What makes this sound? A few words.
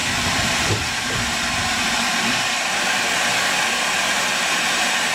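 steam train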